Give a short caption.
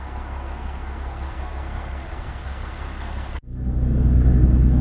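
A motor vehicle running.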